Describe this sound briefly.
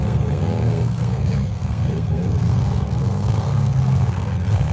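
Engines of several compact demolition-derby cars running and revving hard, with a heavy rumble throughout and a few crunching impacts as the cars ram each other.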